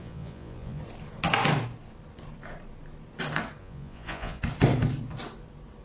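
Hands handling scissors and a plastic bowl of hot water on a cutting mat: a few short clatters and rustles, the loudest about one and a half seconds in and another cluster around five seconds in.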